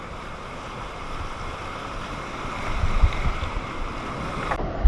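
Whitewater rapids rushing and churning around a kayak, with water and wind buffeting the helmet-camera microphone in low thumps. Near the end the sound turns suddenly duller as the low buffeting grows heavier.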